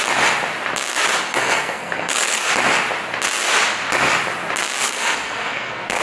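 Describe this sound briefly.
Black Cat 'Stardust' consumer firework cake firing shot after shot, each a sharp report trailing off into crackle as the glittering stars burst.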